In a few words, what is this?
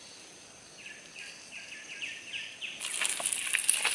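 frying food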